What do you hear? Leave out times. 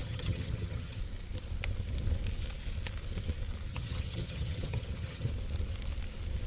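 Wood fire burning in an open hearth: steady crackling with many small pops over a low rumble.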